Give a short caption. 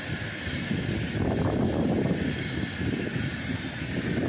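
Electric locomotive-hauled Intercity train passing close by, a loud rumble of steel wheels on rail with rapid clicks over the rail joints.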